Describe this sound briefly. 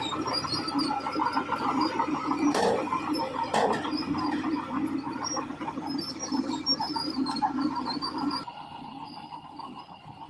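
Crawler bulldozer working, its engine running and its steel tracks squealing, with a few knocks.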